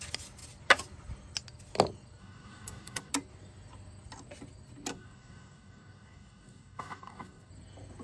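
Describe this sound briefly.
Scattered sharp metallic clicks and taps from a brass key being handled, taken out of and set into the clamp jaws of a Black Widow key cutting machine, with a faint steady low hum underneath. The cutter is not running.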